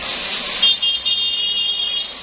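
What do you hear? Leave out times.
Road traffic noise with a low vehicle rumble.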